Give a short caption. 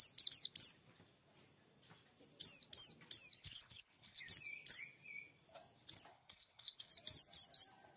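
A white-eye (pleci) singing.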